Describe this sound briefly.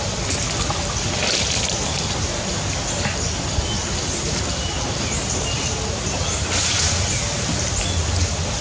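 Outdoor ambience.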